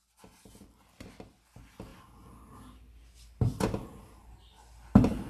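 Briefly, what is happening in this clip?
A wooden spoon stirring and pressing stiff maize-meal sadza in a pot, with soft scraping and rubbing.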